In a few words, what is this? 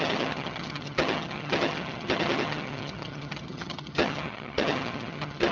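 gunshot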